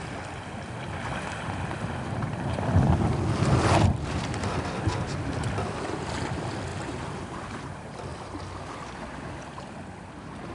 Sound of Eigg - The Sound of Eigg: Sailing (Part 2)
Recorded with a stereo pair of DPA 4060s and a Sound Devices MixPre-3
UK, 2 July 2019